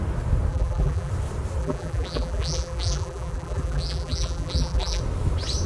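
A small bird calling: about nine short, high chirps, each falling in pitch, coming in quick runs from about two seconds in. Under the calls runs a steady low rumble.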